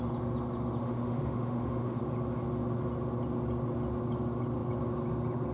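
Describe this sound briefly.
A steady mechanical hum with several held tones over an outdoor rumble.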